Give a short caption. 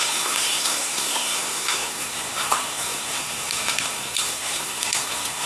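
A kitten eating wet cat food from a ceramic bowl: faint, irregular smacking and clicking of chewing and licking.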